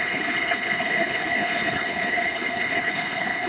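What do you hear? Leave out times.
Coleman two-burner camp stove burner running under an enamel percolator, heating water: a steady, even rushing hiss with a thin constant whine in it.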